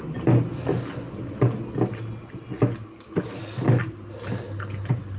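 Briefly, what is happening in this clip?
A hand mixing raw marinated chicken pieces in a glass bowl: wet squelching.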